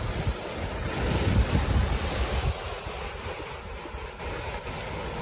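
Surf washing over a rocky reef shore, with wind gusting on the microphone. The surf swells louder about one and a half seconds in, then eases.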